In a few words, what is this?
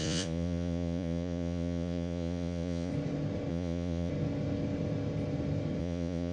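electric motor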